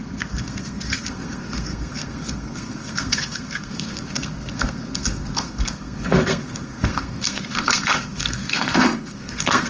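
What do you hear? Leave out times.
Clear slime being worked by hand, making a run of small sticky clicks and crackles.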